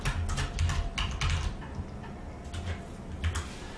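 Typing on a computer keyboard: a quick run of key clicks over the first two seconds, then a few scattered clicks.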